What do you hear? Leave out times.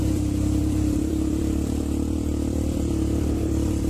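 Quad bike (ATV) engine running steadily at an even pitch, with no sharp revving.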